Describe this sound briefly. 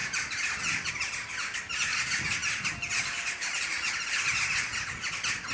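A large flock of small crows calling all together in a dense, continuous chorus of overlapping calls.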